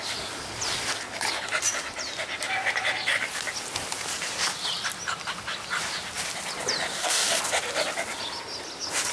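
Lhasa Apso puppy panting in quick breaths, with scattered small clicks and rustles.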